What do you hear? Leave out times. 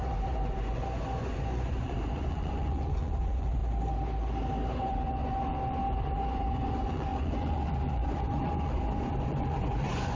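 Vehicle's engine and tyre rumble heard from inside the cabin while driving, steady and deep.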